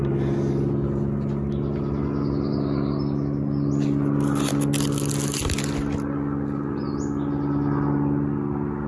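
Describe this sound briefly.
A steady low mechanical hum over a rumble.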